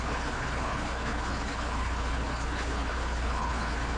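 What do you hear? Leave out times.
Universal U650 tractor's four-cylinder diesel engine running steadily, pulling a seed drill at work.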